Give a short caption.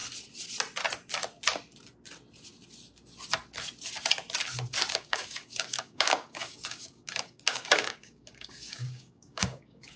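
A Many Queens Tarot deck being hand-shuffled.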